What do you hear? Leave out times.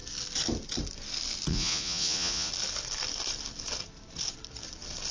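Clear plastic wrapping on a bolt of quilting fabric crinkling as it is handled and pulled at, with a few sharp knocks along the way.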